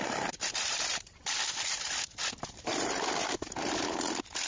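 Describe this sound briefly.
Plywood speaker box being sanded by hand, a fast back-and-forth scratchy rubbing with a few short pauses between runs of strokes, smoothing the wood surface.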